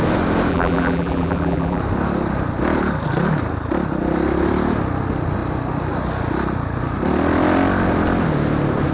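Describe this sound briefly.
Enduro dirt-bike engine heard up close from on the bike, revving up and down continuously as it climbs and picks its way along a rough trail, with the machine clattering over bumps.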